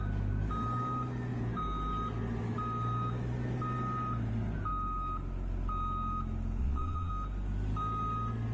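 Hyster reach stacker's back-up alarm beeping steadily, about one half-second beep every second, over its diesel engine running underneath. The engine's pitch shifts a few times as the machine moves with a container raised.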